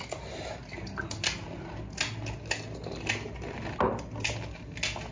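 Crisp golgappa (pani puri) shells cracking and crunching as they are eaten in quick succession: a string of about ten sharp crackles, the loudest about three and a half seconds in.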